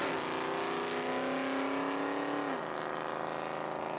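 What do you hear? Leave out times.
A Fox-body Ford Mustang drag car's engine runs at the line, holding a steady rumble with a couple of brief blips.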